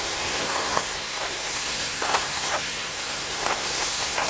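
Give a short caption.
Steady hiss of fast-forwarded woodland ambience.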